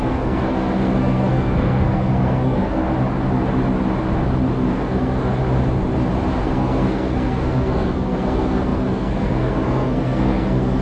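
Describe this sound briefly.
Electric rack-railway train of the Wengernalp line running uphill, heard from on board: a steady hum from its traction motors and gearing over rolling noise, with low tones that fade in and out.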